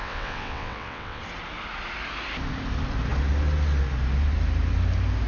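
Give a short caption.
Road traffic passing close by: cars and vans driving past with tyre hiss.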